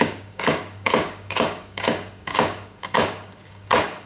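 Chef's knife slicing through an onion half and knocking on a plastic cutting board in an even rhythm, about two cuts a second: the rows of cuts made before dicing.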